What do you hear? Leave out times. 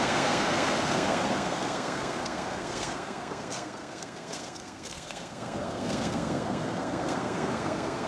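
Surf breaking and washing up a steep pebble beach.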